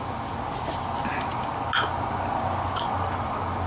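A glass bottle being handled and raised to drink over quiet room tone: one sharp click about two seconds in, then a fainter click about a second later.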